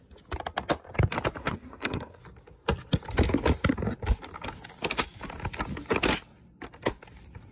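Handling noise on the recording camera as it is grabbed, swung and covered: a dense run of irregular clicks, knocks and rubs for several seconds, thinning to a few scattered clicks near the end.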